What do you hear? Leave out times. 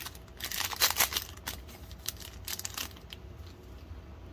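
Wrapper of a Panini Donruss Optic football card pack crinkling and tearing as it is ripped open by hand.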